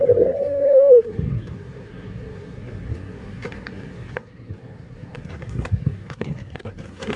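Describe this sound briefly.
Male ringneck dove (local puter) cooing in breeding condition, calling to a female.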